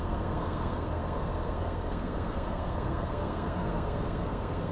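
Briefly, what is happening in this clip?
Sherp amphibious ATV's diesel engine running steadily with a deep drone while the vehicle swims on the bay.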